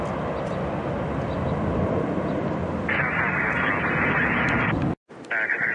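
Jet airliner climbing out after take-off: a steady broad engine roar, joined by a brighter, harsher band about three seconds in. The sound cuts off abruptly just after five seconds, and a new, higher, patchier sound begins a moment later.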